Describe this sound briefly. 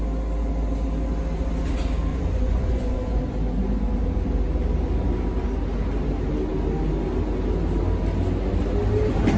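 ZiU-682V trolleybus in motion, heard on board: a steady rumble with the whine of its traction motor and running gear.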